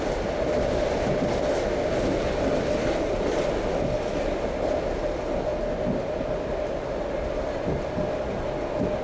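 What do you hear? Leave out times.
Suburban electric train running at speed, heard from inside the carriage: a steady rumble and hum.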